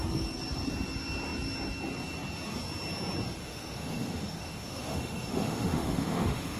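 Electric pressure washer running and spraying water at a pickup truck: a steady high motor whine over a continuous hiss of spray.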